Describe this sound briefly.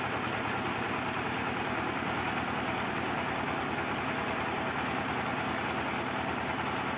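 Engine-driven band sawmill running steadily as its blade cuts lengthwise through a teak log.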